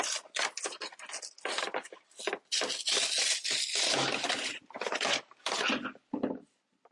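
Packaging of a Pokémon trading-card box being torn open, with a quick run of irregular tearing and crinkling noises. The tearing is loudest a little past halfway and stops about a second before the end.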